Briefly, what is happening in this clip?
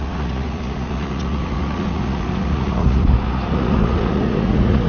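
Carrier Comfort heat pump outdoor unit running in heat mode, just after starting up: a steady low hum with the rush of its fan.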